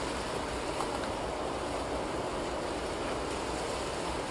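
Wind buffeting the microphone: a steady rushing noise, with a short sharp knock right at the start and a faint tick about a second in.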